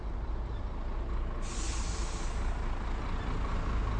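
Motor vehicle running with a steady low rumble and road noise, with a sharp hiss of about one second about one and a half seconds in.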